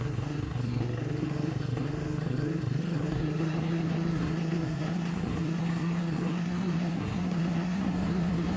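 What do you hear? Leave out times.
A 2008 Suzuki V-Strom 650 motorcycle's V-twin engine running through a Delkevic aftermarket exhaust while riding a dirt track.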